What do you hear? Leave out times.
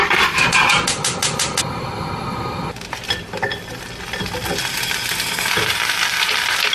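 Chef's knife chopping cabbage on a cutting board.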